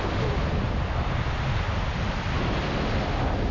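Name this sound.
ocean waves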